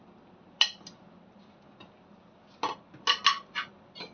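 A metal spoon clinking against a stainless steel cooking pot: one clink about a second in, then a quick run of about six clinks near the end.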